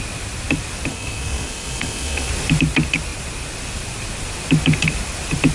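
Great spotted woodpecker pecking at wood close to the microphone: irregular sharp taps, some in quick clusters of three to five, over steady wind noise.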